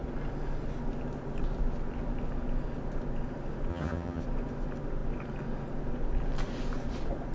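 A person chewing a mouthful of burger, with small wet mouth clicks now and then, over a steady low hum.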